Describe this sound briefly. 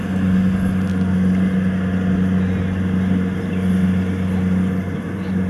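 Kubota DC-70 combine harvester's diesel engine and threshing machinery running at a steady drone as it harvests rice. The sound cuts in abruptly a moment in.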